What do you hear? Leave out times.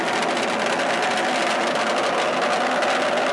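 Small engines of a homebuilt eight-engine helicopter running steadily with a fast, even rattle.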